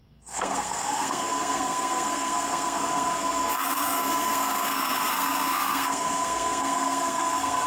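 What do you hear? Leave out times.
A sharp knock.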